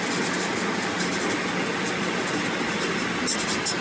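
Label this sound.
marker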